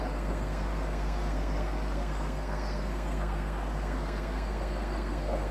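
Steady background hiss over a constant low hum, with faint high-pitched insect chirping now and then.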